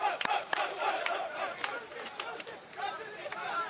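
A huddled group of football players shouting together, many male voices at once, with scattered sharp claps that are thicker in the first second.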